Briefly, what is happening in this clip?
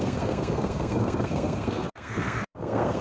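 A tractor's diesel engine running as the tractor drives along, mixed with wind rushing on the microphone.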